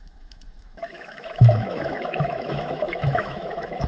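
Muffled water sloshing and bubbling picked up by an underwater camera around a swimming snorkeler in fins, starting about a second in, with a low thump soon after.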